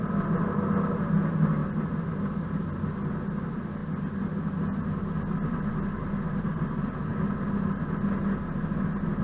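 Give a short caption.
Diesel engine of a ČKD class 742 locomotive running under power, heard close beside its engine hood along with the train's running noise.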